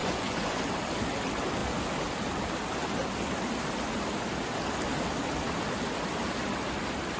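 Muddy floodwater rushing and churning in a fast current over a flooded street: a steady, even rushing noise.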